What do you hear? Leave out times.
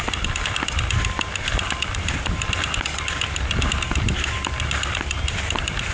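Newell 338 conventional fishing reel clicking rapidly and evenly as its handle is cranked to wind braided line back onto the spool, fairly quiet, over a low rumble.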